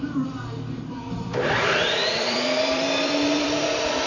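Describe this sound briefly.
Electric miter saw starting up with a rising whine and cutting through a round wooden spindle.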